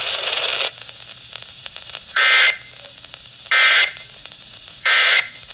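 Three short, identical buzzing data bursts of an Emergency Alert System end-of-message code, about 1.3 seconds apart, played through a handheld weather radio's small speaker after about a second of hiss. They mark the end of the relayed severe thunderstorm warning.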